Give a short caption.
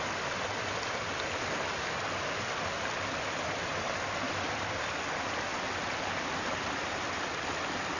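Creek water spilling over a low concrete weir and rushing over rocks below it.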